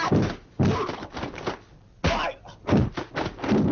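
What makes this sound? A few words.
punch sound effect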